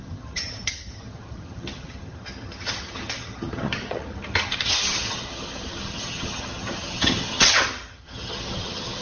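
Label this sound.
power tool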